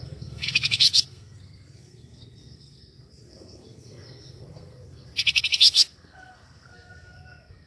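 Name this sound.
songbird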